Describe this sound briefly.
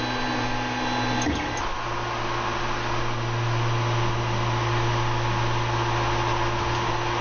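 Creality Ender-3 on its stock, non-silent mainboard auto-homing: its stepper motors whine loudly over a steady hum.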